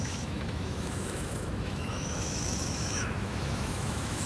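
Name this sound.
bird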